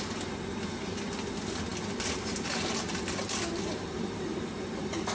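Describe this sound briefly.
Chicken breast pieces sizzling steadily in oil in a frying pan, with several sharp clicks of a metal fork against the pan and the glass bowl as the cooked pieces are moved.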